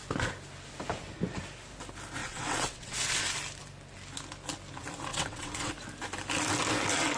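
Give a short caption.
A cardboard mailing tube being opened and unpacked by hand.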